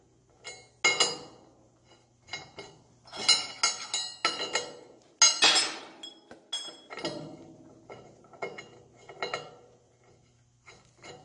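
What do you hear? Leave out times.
Steel hand screws, bolts with round-bar T-handles, clinking and clanking against a steel baseplate and welding table as they are handled and screwed into nuts welded on the back of the plate.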